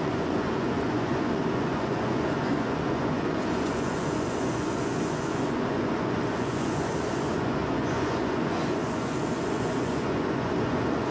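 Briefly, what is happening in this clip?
A shoe repair finishing machine running steadily, its row of spinning sanding and trimming wheels turning on one shaft.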